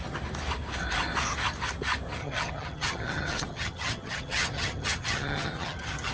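Paintbrush scrubbing wood stain onto the end grain of a cut tree stump: faint, quick scratchy strokes, several a second.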